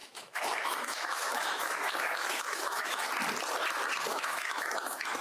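Audience applauding: a few scattered claps build within a second into dense, steady applause, which stops shortly before the end.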